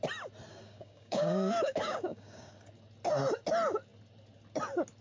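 A person coughing in a run of about seven separate coughs, with a longer, drawn-out one about a second in. The cougher puts the coughing down to smoke and fumes filling the room.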